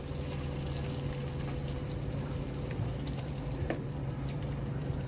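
Sliced sausage sizzling in hot fat in a pot, a steady hiss, with a wooden spatula knocking against the pot once about four seconds in.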